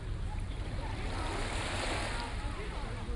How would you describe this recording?
Tourist, Sitting on the beach, Sound of the waves, Hot weather